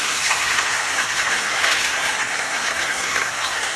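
Boiled mutton and its cooking juices sizzling and bubbling in a hot kadhai, a steady hiss with scattered small pops, just after being tipped into the pan.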